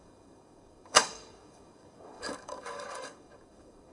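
Desk telephone: a single sharp click about a second in as the cradle is pressed to end the call, then a run of quick clicks from about two and a half seconds in as a new number is dialled.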